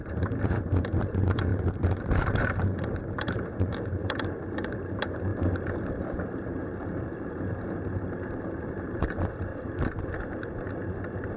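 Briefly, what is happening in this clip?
Riding noise picked up by a handlebar-mounted camera on a moving bicycle: a steady rumble of wind and tyres on a wet road.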